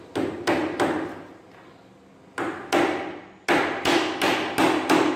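Hammer blows nailing wooden slats to a panel frame: three strikes, a pause, two more, then a quick run of five, each a sharp knock with a short ringing tail.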